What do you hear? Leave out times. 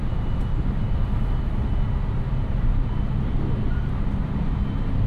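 Inside a JR West 223 series electric train running along the line: a steady rumble of wheels on track, with a faint high whine that slowly rises in pitch.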